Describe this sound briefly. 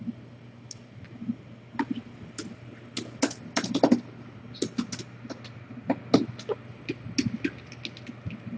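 Computer keyboard being typed on.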